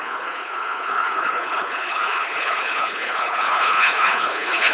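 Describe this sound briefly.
Boeing 757 jet airliner on final approach with its gear down, its engines giving a steady whine at several pitches that slowly fall over a rushing noise. The sound grows louder as the aircraft nears and passes.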